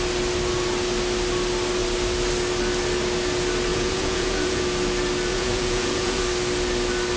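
A steady, unchanging mid-pitched electrical hum, one tone with a fainter higher one, over a constant low hiss.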